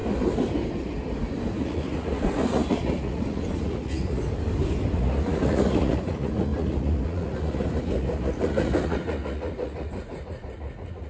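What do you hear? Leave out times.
Freight train cars rolling past: steady wheel-on-rail noise with clickety-clack as covered hoppers and tank cars go by, swelling now and then.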